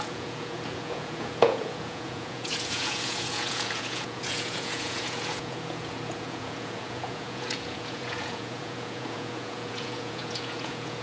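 Dark sauce poured from a plastic pitcher into a steel pot, splashing and fizzing in long pours, with one sharp knock about a second in. A steady low hum runs underneath.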